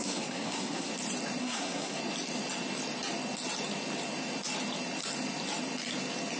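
Close-up eating sounds: a person chewing soft food and smacking her lips, with wet squishes as fingers pick small potatoes out of curry. These come as irregular short, sharp clicks over a steady low hum.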